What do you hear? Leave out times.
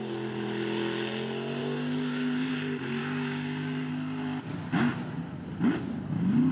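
Supercharged 540 cubic-inch big-block V8 on alcohol with a 14-71 blower, revving hard again and again as the mud truck drives through the bog.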